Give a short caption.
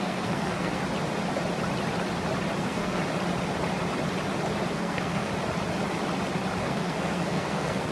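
Steady, unchanging rushing noise like running water, with a faint steady hum underneath.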